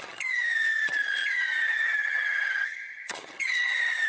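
Three whistling single-shot fireworks (Scream Shots) fired in quick succession: each gives a sharp crack followed by a loud, high whistle that slides slightly down in pitch, the whistles overlapping.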